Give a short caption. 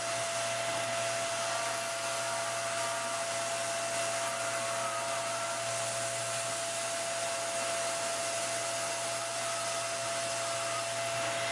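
Self-converted RF45 CNC mill spindle turning a 1/8-inch cutter at about 6800 RPM, milling 3D lightening panels into a 1911 pistol slide. A steady machine hum and whine under a continuous hiss of air, with no breaks.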